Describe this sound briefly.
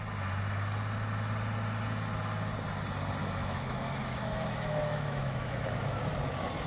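Claas (Renault) Ares 620 RZ tractor's John Deere six-cylinder diesel engine running as the tractor drives past.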